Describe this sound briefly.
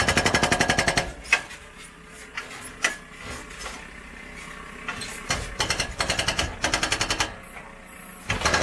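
JCB hydraulic breaker on a backhoe loader hammering a concrete bridge deck in bursts of rapid blows.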